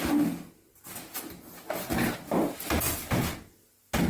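Cardboard box handled and turned over on a workbench: a series of short knocks and scrapes of cardboard, the loudest between two and three and a half seconds in, with one more knock near the end.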